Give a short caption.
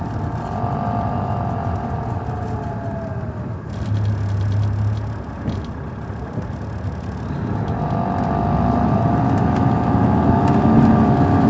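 Caterpillar C13 diesel engine of an MCI D4500CL coach, heard from inside the bus, pulling under load with a high whine over its rumble.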